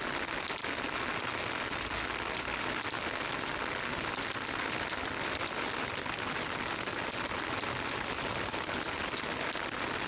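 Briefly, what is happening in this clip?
Soft rain falling steadily, with individual drops ticking sharply here and there through the even hiss.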